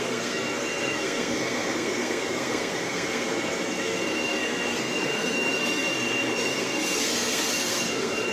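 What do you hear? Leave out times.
Handkerchief pocket tissue production line machinery running: a loud, steady mechanical noise with a constant high whine.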